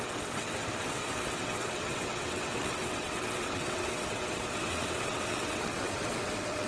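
Steady, even machinery noise of an aluminium can production line running, with a few faint steady tones over it.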